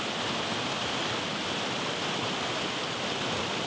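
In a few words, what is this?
rain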